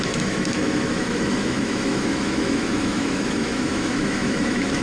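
Steady low rumble of workshop background noise, with a few light clicks near the start as small metal parts are handled in a plastic bag.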